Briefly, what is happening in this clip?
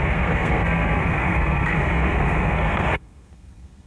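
Loud, steady rumbling cabin noise of a Boeing 747-400 airliner, deepest in the low end.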